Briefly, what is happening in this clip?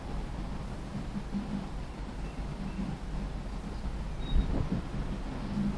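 Background inside a parked car with the engine off: a steady low rumble and hiss.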